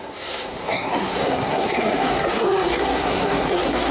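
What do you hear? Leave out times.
EMD GP40FH-2 diesel locomotive running light past.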